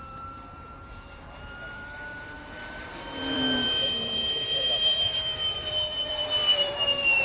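Electric ducted-fan model jets whining overhead. A steady high whine runs first; about three seconds in, a louder, higher whine comes in and slowly drops in pitch as a jet passes.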